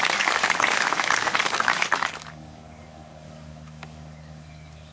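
Spectators applauding a holed putt on a golf green, stopping abruptly about two seconds in. Then a steady low hum, with one crisp click of a golf club striking a chip shot about four seconds in.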